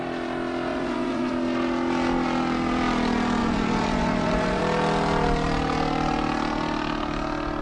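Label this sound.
model airplane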